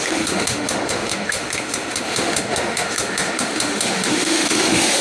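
Wire whisk beating eggs in a bowl, the wires clicking against the bowl in a quick, even rhythm of about five or six strokes a second.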